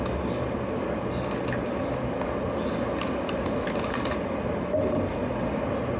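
Hollow plastic toy being handled and turned over in the hand, giving light plastic clicks and taps, with a sharper knock about five seconds in as it is set back down on the table. A steady hum runs underneath.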